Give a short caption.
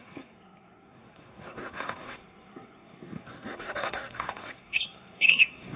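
Cleaver chopping raw pork into small pieces on a round wooden chopping board, in repeated bursts of quick strokes with a few sharp knocks on the wood. A steady low hum runs underneath.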